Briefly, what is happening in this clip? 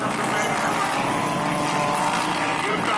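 Engines of several autocross race cars revving up and down together as they drive the dirt track, their pitch rising and falling continually.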